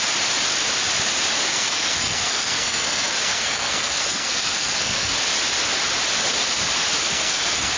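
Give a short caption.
Waves surging and washing over one another, a continuous loud rush of water, with wind gusting on the microphone at times.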